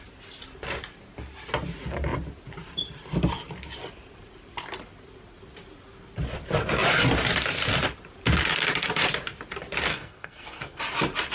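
Cardboard box and packaging being handled during an unboxing: scattered light knocks and clicks, then a loud stretch of rustling and scraping about halfway through, with a shorter burst after it and more clicks near the end.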